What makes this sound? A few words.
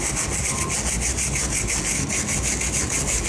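brush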